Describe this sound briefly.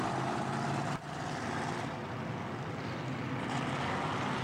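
A field of stock cars racing on a short oval, many engines running together in a loud continuous drone that swells and fades as cars pass.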